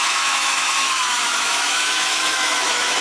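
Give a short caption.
Makita chainsaw cutting into a green cherry log, its whine sagging in pitch and recovering again and again as the chain bites into the wood.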